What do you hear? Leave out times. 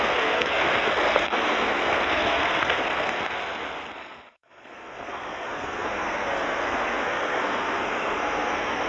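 Rushing water of a small creek running over a riffle, a steady hiss.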